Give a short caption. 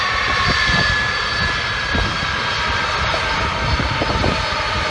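Four turbofan engines of a Boeing 747 Dreamlifter cargo jet running at taxi power.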